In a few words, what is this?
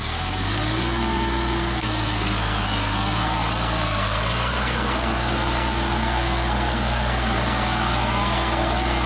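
tractor engine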